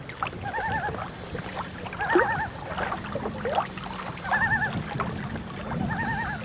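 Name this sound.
animal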